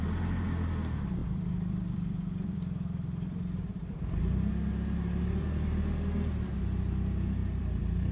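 Large engine of heavy equipment running steadily, getting louder about four and a half seconds in as it takes more load or revs up.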